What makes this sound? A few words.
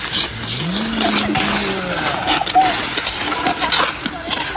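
voice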